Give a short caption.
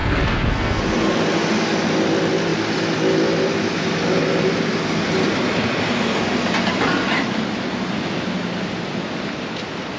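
Onboard riding sound of a Honda CRF250L single-cylinder trail bike: heavy wind buffeting and rumble over the engine on a gravel road.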